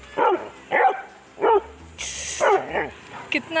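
Dog giving short excited yips and barks, about five in a row roughly a second apart, while greeting another dog.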